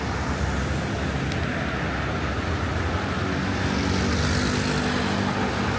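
City street traffic: motor vehicle engines running with road noise, swelling about two-thirds of the way through as a vehicle goes by.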